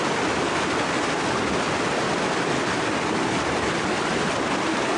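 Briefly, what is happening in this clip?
Shallow river water running steadily, a constant rush.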